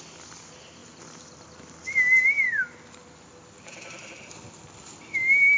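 A person whistling two short calls about three seconds apart. Each is a clear held note that wavers slightly and then slides down at the end.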